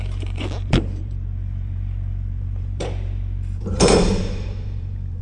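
Steel Unistrut channel knocking against a ribbed steel wall as it is set in place. There are a few sharp metallic clanks, and the loudest, about three and a half seconds in, rings and dies away over a second or so, over a steady low hum.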